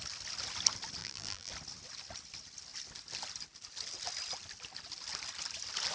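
Wind buffeting the microphone over small waves lapping at a stony shore, with one sharp click about half a second in.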